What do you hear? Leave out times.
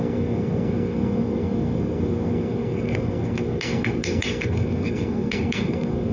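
Hands unwrapping a plastic toy capsule ball and its foil and plastic wrappers.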